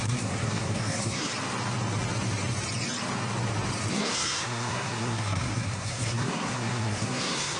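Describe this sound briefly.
1967 Pontiac GTO's 400 V8, with a mild cam and twin Edelbrock four-barrel carburettors, running.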